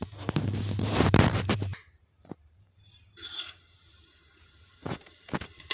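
Whole spice seeds tipped into hot oil in an aluminium pressure cooker, sizzling and crackling for about two seconds, with a shorter burst a little later and a few single pops near the end.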